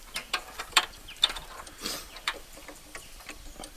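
Plastic automotive wiring connectors and a headlight globe being handled and plugged in by hand: a string of irregular light clicks and small rattles, with a brief rustle near the middle.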